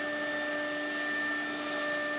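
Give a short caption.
CNC nesting router running, routing a melamine-faced board: a steady spindle whine over the rush of its dust extraction, with a few higher whine tones coming and going.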